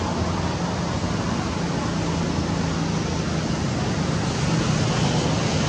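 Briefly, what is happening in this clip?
Steady loud rushing noise with a low hum underneath, unbroken throughout.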